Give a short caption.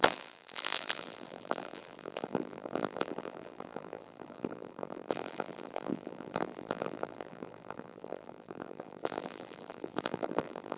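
Many fireworks and firecrackers going off across a town at once.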